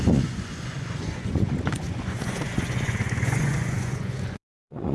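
Road traffic: vehicle engines running close by in slow, jammed traffic, with wind rumbling on the microphone. The sound cuts out completely for a moment near the end.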